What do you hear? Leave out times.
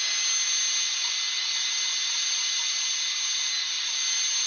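CNC router's trim-router spindle running at speed, a steady high-pitched whine, as its bit carves the first letter into a rounded wooden baseball bat.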